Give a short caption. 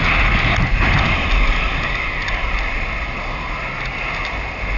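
Inflatable snow tube sliding down a snow run: wind rushing over the microphone with the hiss and rumble of the tube on snow, gradually dying away as it slows.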